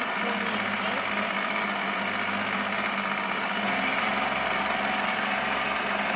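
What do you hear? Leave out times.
Electric stand mixer running steadily on low speed, its beater churning flour into creamed shortening and sugar for cookie dough.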